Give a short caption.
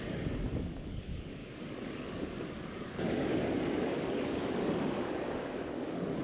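Surf washing in around the wader's legs, with wind buffeting the microphone.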